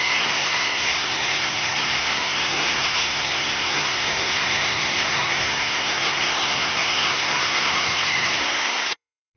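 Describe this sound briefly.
Black & Decker RS1050E 1050 W corded reciprocating saw's electric motor running at speed with a steady whine, sparking heavily at the commutator through its vents, a sign of worn carbon brushes.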